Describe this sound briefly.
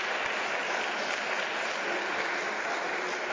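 Audience applauding.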